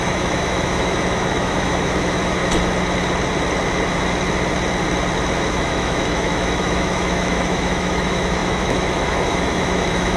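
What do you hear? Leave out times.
Semi-truck's diesel engine running steadily at low speed, heard from inside the cab as the rig is slowly maneuvered.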